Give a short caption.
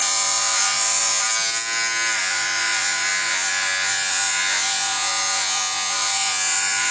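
Small Wahl electric hair clipper buzzing steadily as it is run through short hair at the nape.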